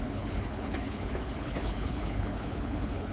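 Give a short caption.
Train running on jointed track: a steady low rumble, with wheels clicking over rail joints now and then.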